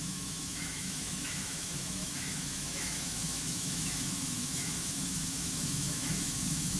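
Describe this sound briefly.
Steam locomotive working as it approaches.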